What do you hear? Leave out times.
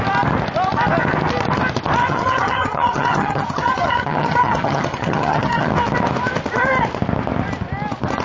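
Paintball markers firing in rapid strings from several players at once, a dense run of quick pops. People shout and call over the firing.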